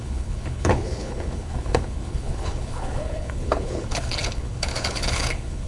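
A few light clicks and taps as a model steam locomotive is set down on the track and its wheels are fitted onto the rails, over a faint low hum.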